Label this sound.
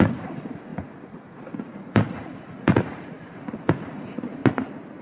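fireworks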